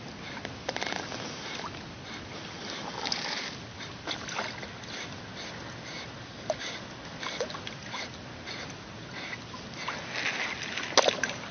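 Dog swimming in a river: faint sloshing and small splashes of water around it, with a few sharp clicks, the loudest about eleven seconds in.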